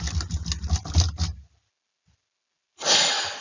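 A quick run of computer keyboard keystrokes, a password being typed, lasting about a second and a half. A short breath near the microphone follows near the end.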